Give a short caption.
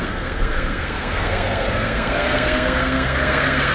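A van driving past on the street.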